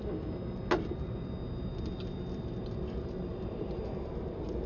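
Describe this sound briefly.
Light metallic clicks and jingling of ejection-seat safety pins on their lanyards being handled and fitted into the seat.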